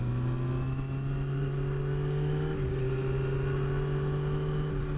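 2009 Kawasaki ZX-6R's 599 cc inline-four engine running at a steady cruise, heard from the rider's seat with wind rushing over the microphone. The engine note shifts slightly in pitch about three seconds in and again near the end.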